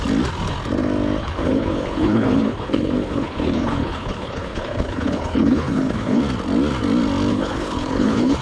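Dirt bike engine heard from on the bike, revving up and falling back again and again as the throttle is worked on and off through tight singletrack turns.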